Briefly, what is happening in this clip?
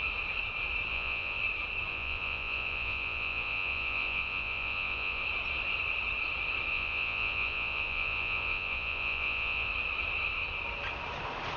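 A dense chorus of frogs calling in a steady, unbroken wash.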